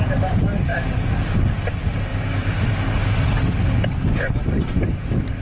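Diesel engine of a Prentice knuckleboom log loader running steadily under load as the boom swings a grapple of tree-length logs, with a few brief sharp knocks.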